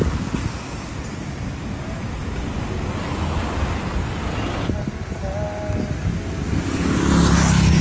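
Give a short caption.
Road traffic on a town street: cars driving past one at a time over a steady background of street noise.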